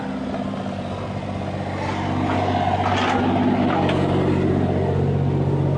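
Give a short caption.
A vehicle's motor humming steadily.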